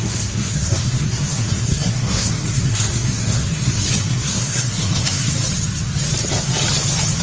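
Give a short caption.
Outdoor ambience: a steady low rumble.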